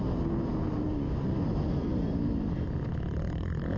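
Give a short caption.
Suzuki motocross bike's single-cylinder engine revving hard around the track, its pitch climbing and dropping over and over as the rider accelerates, shifts and backs off for corners, heard close up from the rider's helmet camera.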